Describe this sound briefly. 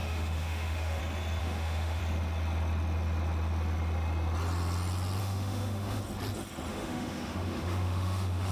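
Farm tractor engine running at a steady speed on the road.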